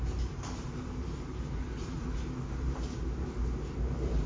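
Steady low drone of a large car ferry's engines, carried through the hull into a small tiled washroom, with a few faint soft ticks.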